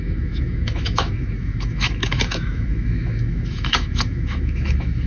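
Photocards being handled and slid between the fingers: scattered light clicks and taps of card on card, the sharpest about a second in.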